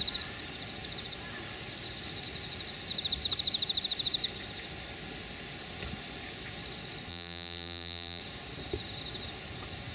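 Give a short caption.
Insects calling in grassland: a steady high-pitched drone.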